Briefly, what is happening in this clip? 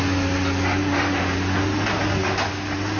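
Heavy machinery engines running steadily while a grapple excavator loads logs onto a logging truck, with irregular sharp knocks and clanks from the logs and grapple.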